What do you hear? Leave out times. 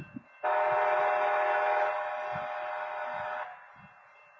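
Locomotive air horn sounding a chord of several notes in separate blasts.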